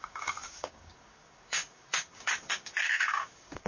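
Hard plastic toy stroller parts clacking and knocking together as they are handled: a string of sharp clicks, the loudest a bit under two seconds in, with a quick rattling clatter about three seconds in.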